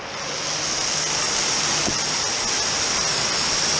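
Steady rushing of water from the sprays and pours of an indoor water play structure, with one short knock about two seconds in.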